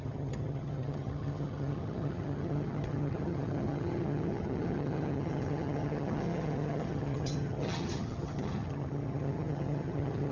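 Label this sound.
bus engine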